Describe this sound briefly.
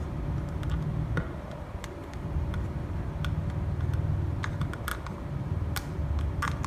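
Scattered small plastic clicks and taps, with a low rubbing of hands on plastic, as a PVC scale figure is handled and its feet are worked onto the pegs of its black plastic display base.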